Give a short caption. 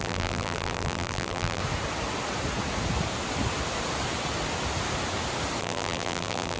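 Marmore Falls waterfall.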